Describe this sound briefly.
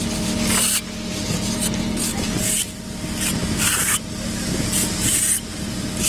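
Irregular scraping strokes of a hand edging tool on a wet concrete kerb, over a steady engine hum.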